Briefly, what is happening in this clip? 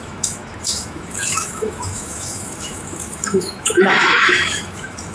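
Mukbang eating sounds: plastic-gloved hands pulling apart sauce-covered crab and shrimp.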